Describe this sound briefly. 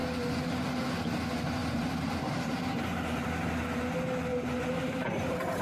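Truck engine sound running steadily with a constant hum, no revving or change in pitch.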